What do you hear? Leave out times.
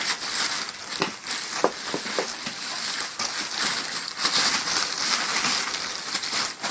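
A thin plastic sheet crinkling and rustling in irregular patches as ferrets crawl and scramble over it, with scattered sharp crackles.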